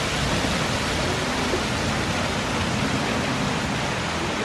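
Small waterfall's water falling down a rock face and splashing, a steady even rush.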